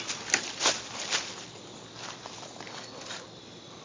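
Footsteps through dry fallen leaf litter: several sharp crackles in the first second and a half, then fainter rustling.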